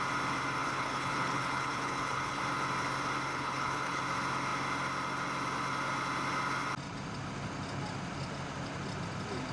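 Fire truck engine running steadily, with a steady higher whine over it. About seven seconds in the sound changes abruptly to a quieter engine idle.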